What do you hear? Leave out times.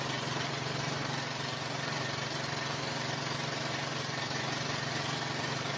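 A small engine running steadily at constant speed, an unchanging drone with no revving or pauses.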